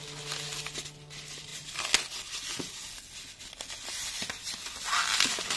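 Plastic cling film being torn open and pulled off a foam tray of baby corn: crinkling and tearing with small crackles, loudest in a burst of crinkling near the end.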